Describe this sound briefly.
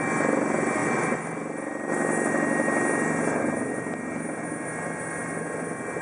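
Helicopter in flight heard from inside its cabin: a steady, loud drone of rotor and turbine with a constant high whine.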